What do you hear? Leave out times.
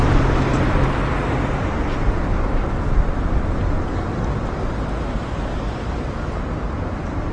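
Street traffic.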